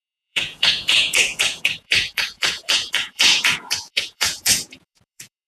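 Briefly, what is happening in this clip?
Fingers tapping quickly on a person's head during a head massage.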